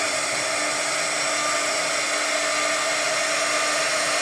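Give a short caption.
CNC router spindle running steadily with a small carving bit, milling a quilted relief pattern into a wooden board: a continuous whine over the hiss of cutting.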